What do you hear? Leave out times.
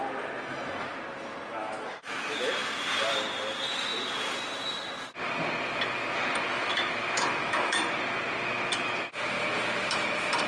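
Metal clinks and knocks from clamp plates and brackets being fitted onto a sprayer's wheel mount, over a steady machine hum. The sound breaks off for a moment at each of several edits.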